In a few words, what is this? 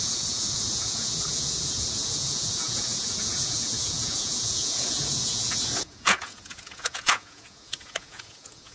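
plastic sheet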